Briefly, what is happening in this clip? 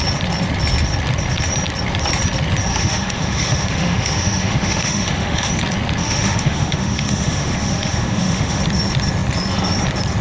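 Bike-mounted ride along a paved road: steady wind rumble on the microphone with continual small rattling clicks and a thin, high, slightly wavering whine.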